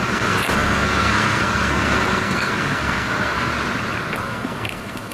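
A metal fork and spoon clink against a ceramic plate a few times, the sharpest about three-quarters of half a second in, over steady background noise.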